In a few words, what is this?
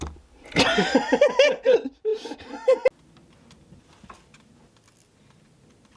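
laughter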